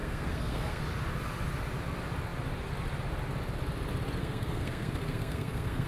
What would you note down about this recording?
In front of the hostel, Traffic Sound, Sound near the traditional markets